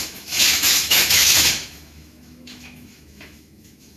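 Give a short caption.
Rustling and rubbing of a pop-up display's fabric cover as it is pulled and worked into place at its bottom edge.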